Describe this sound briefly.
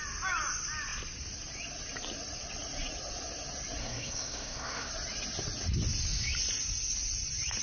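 Crows cawing in several short series over a steady, high-pitched chorus of summer cicadas.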